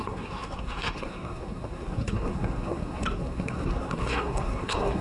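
Close-miked eating sounds: a person quietly chewing braised pork rib meat, with a handful of sharp clicks scattered through.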